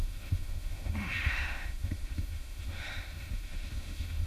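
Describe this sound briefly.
A rock climber breathing hard while pulling up a steep face.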